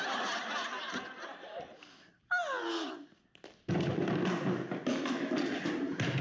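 People laughing, with a short break about three seconds in.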